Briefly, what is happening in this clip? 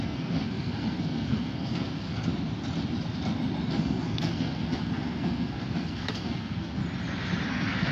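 Freight wagons of a mixed freight train rolling past: a steady rumble of steel wheels on rail.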